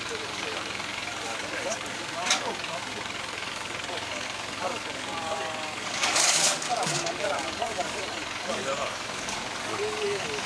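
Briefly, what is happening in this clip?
A truck engine idling steadily, a constant low hum, under people's voices, with a few sharp knocks.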